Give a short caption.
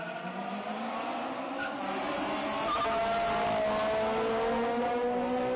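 Two Honda Civic Si cars launch side by side from a standstill and accelerate hard toward and past.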